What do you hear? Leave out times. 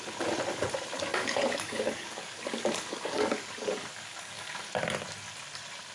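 Metal ladle stirring in a pot of hot cooking oil, with irregular scrapes and knocks against the pot and stretches of oil sizzling.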